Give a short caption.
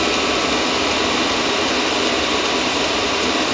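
Chinese planar-style 5 kW diesel air heater running, its blower fan giving a steady, even rush of air with no change in pitch or level.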